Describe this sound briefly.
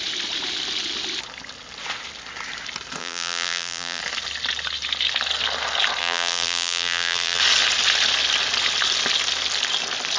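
Hot oil sizzling as a whole fish deep-fries in a wok.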